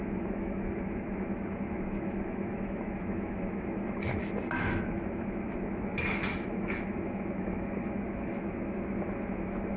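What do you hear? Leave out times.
A pot of broth boiling over a steady kitchen hum.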